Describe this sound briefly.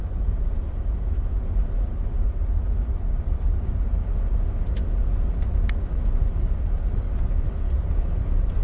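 Cabin noise inside a Boeing 737 jet airliner: a steady, deep rumble.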